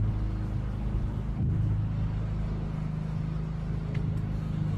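A steady low machine hum with several even tones. A single dull thump comes about one and a half seconds in.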